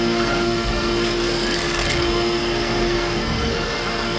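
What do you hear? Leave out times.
CNC milling machine cutting with a half-inch end mill, roughing a metal block under coolant spray: a steady cutting tone over a hiss.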